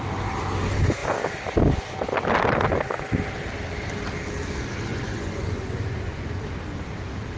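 Steady low background rumble of a busy exhibition hall, with a few handling bumps and a short rustle about one and a half to two and a half seconds in.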